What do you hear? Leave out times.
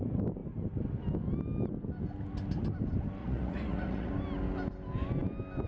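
Gulls calling.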